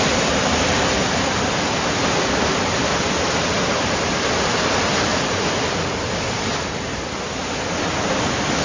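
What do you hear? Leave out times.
Sea surf breaking and washing over shoreline rocks: a continuous loud rush that swells and eases as the waves come in.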